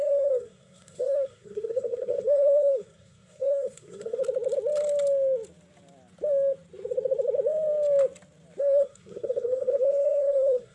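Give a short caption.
Ringneck dove (puter) cooing over and over in its bowing display.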